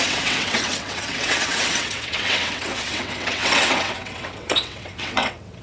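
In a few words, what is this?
Lego bricks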